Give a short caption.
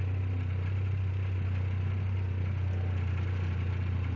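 Steady low hum of an idling engine, even throughout.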